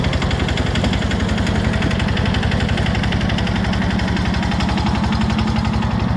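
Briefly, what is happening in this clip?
Small compact tractor's diesel engine, running uncovered with its hood off.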